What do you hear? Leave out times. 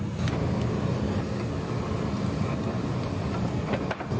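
Steady low rumble of a working restaurant kitchen.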